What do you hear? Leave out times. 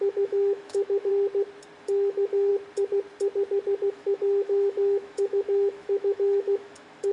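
Yaesu FT-991A transceiver's CW sidetone sending a computer-keyed CQ call in Morse code: a single steady tone switched on and off in dots and dashes, with short pauses between words.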